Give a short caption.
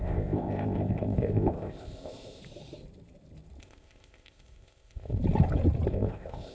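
Scuba diver breathing through a regulator underwater.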